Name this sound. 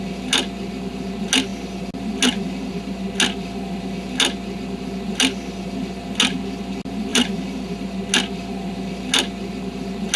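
clock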